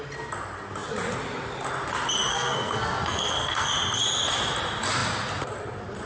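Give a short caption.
Table tennis ball being struck back and forth in a rally, a series of sharp clicks off the rubber-faced paddles and the table.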